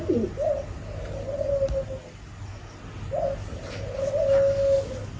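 A crow giving soft, low cooing calls: a short wavering one near the start, then two long, steady notes, each opening with a brief rise in pitch.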